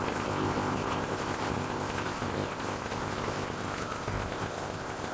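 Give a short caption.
Steady rain falling and splashing on a wet concrete courtyard.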